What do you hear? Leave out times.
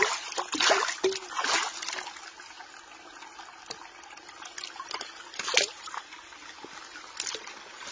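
Water trickling and spraying from a hand-pump spray bottle squeezed onto rocks and a shallow stream.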